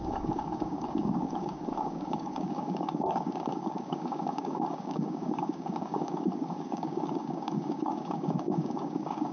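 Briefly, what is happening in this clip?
Small rocks rolling and clicking across the seafloor as the current and tide move them, heard underwater: a steady crackle of many faint ticks.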